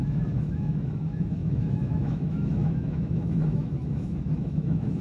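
Korail new-model Seoul Subway Line 4 train running through a tunnel: a steady low rumble of wheels on rail, with faint higher tones coming and going above it.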